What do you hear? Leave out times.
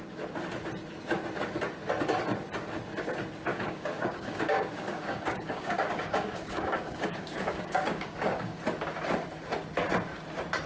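Bosch Serie 4 VarioPerfect washing machine with EcoSilence Drive washing a load: water and laundry sloshing and pattering irregularly in the turning drum over a faint steady motor hum.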